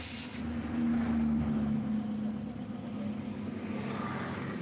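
An engine idling steadily, with a brief sharp hiss just after the start.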